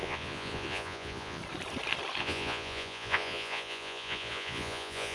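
Mountain bike rolling along a dirt road: steady tyre noise on the loose surface with frequent small rattles and knocks from the bike.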